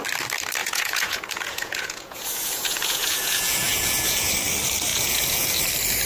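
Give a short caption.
Aerosol spray paint can spraying onto chicken wire.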